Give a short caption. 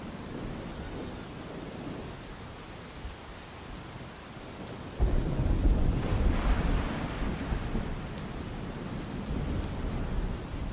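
Steady rain falling.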